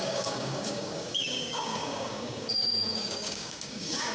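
Echoing sports-hall ambience between badminton points: a few short squeaks of shoes on the wooden court floor. Faint voices can be heard in the hall near the end.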